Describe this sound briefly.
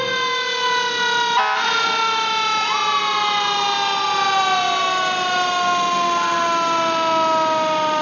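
A fire engine's mechanical siren winding slowly down in pitch throughout, as the apparatus drive past.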